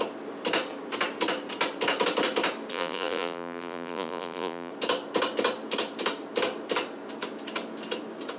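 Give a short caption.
Typing on a Corsair Strafe RGB MK2 mechanical keyboard with Cherry MX Silent linear switches: quiet but not fully silent key presses.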